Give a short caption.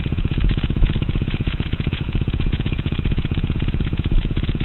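Dirt bike engine idling steadily and faintly.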